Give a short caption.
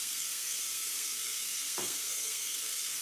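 A steady hiss throughout, with a few clicks and knocks of items being handled at a kitchen counter.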